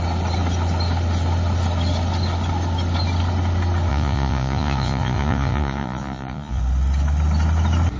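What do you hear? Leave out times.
Heavy diesel engines running steadily with a deep drone.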